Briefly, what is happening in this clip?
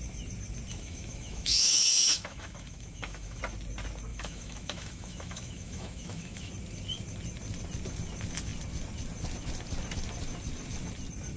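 A woven bamboo hand fan flapping over a charcoal grill to fan the coals into flame, with three loud, short whooshes and a sharp click.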